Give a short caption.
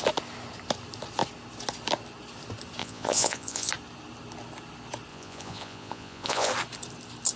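Plastic shrink wrap on a boxed DVD set being handled and slit open with a box cutter: scattered light taps and clicks.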